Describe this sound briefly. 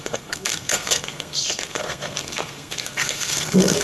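Bubble wrap and plastic packaging crinkling and rustling as a wrapped package is turned in the hands, with irregular scattered crackles.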